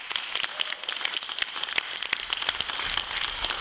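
Audience applauding: many hands clapping steadily, with a scatter of louder single claps standing out.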